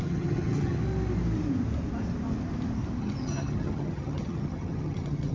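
Alexander Dennis Enviro200 single-deck bus heard from inside the saloon while driving. The engine and drivetrain whine rises in pitch, then drops away about one and a half seconds in, over a low rumble with scattered light rattles.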